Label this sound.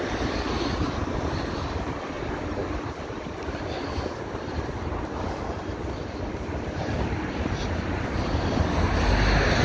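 wind noise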